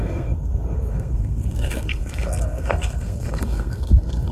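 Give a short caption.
Close-miked eating sounds of a man biting and chewing grilled chicken: wet mouth clicks, lip smacks and small crunches.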